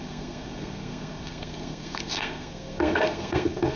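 Metal spoon knocking and scraping against a nonstick frying pan while pushing a lump of butter around, a quick cluster of clicks in the last second or so, the loudest just before the end. Before that, only a faint steady low hum.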